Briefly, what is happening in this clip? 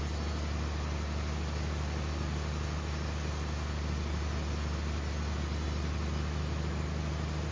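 Large band sawmill running with a steady hum as its blade rips a trembesi (rain tree) log lengthwise into a slab.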